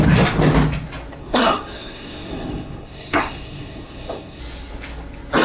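A person getting up out of a chair and moving close past the microphone: rustling, then three short, sharp sounds about two seconds apart.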